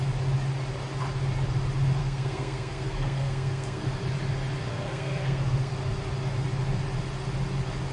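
A steady low hum with a faint hiss over it, from a pancake cooking in a nonstick wok over a lit gas burner.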